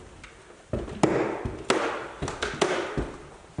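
Footsteps climbing bare wooden stairs: a run of hollow footfalls and thuds on the treads, several a second, starting about a second in.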